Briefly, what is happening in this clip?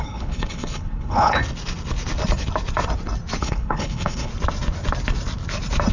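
Metal scraping and rubbing on a welded steel turbo flange and pipe assembly, in irregular strokes with clicks and clinks.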